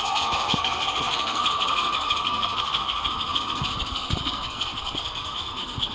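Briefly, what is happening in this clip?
Garden-scale live-steam locomotive (a Roundhouse model of SR&RL #24) running while pushing a snow-plow car: a steady hiss of steam with rapid, even exhaust beats, slowly fading as it moves away.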